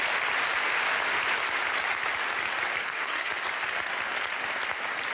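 Studio audience applauding steadily, the clapping easing off slightly toward the end.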